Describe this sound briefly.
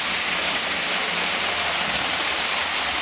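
Lionel toy trains running on three-rail metal track: a steady, hissing rolling noise of wheels and motors that does not let up.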